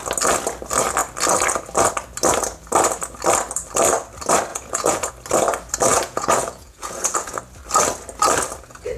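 Frozen mixed vegetables tossed with oil in a stainless steel bowl, rattling and sliding against the metal in an even rhythm of about two to three shakes a second.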